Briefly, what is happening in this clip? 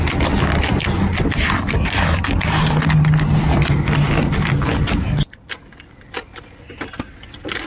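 Vinyl advertising sticker being peeled by hand off a car door's paint, the adhesive letting go in dense, irregular crackles and ticks.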